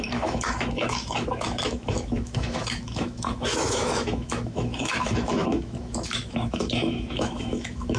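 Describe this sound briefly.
Close-miked chewing of a person eating pork, rice and vegetables with his fingers: irregular wet mouth clicks and smacks throughout.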